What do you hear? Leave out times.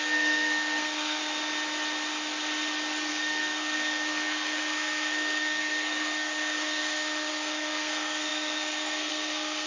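Wet and dry vac motor blowing air through its hose into a 24-inch latex balloon: a steady, loud motor whine.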